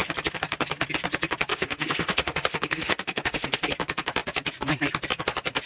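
Rapid, steady slapping of a paper painting with the neck of a stringed instrument, about eight to ten sharp slaps a second.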